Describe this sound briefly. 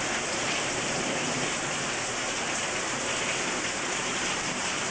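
Heavy hailstorm: hail and rain beating down in a steady, dense hiss speckled with many small hits.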